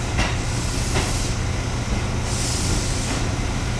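A Tobu 6050 series electric train standing at a platform with its doors open: a steady low hum, with a short hiss of air about two and a half seconds in and a few light knocks.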